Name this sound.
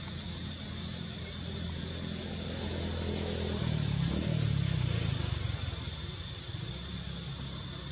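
engine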